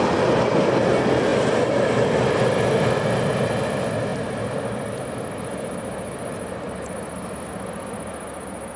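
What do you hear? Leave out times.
SBB Re 4/4 electric locomotive and a freight train of Swiss Post container wagons rolling past on the Gotthard line.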